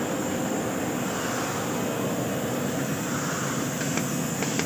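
Steady machinery noise from a glue-jetting system under test, with a run of sharp clicks from about four seconds in as the glue-gun valves fire.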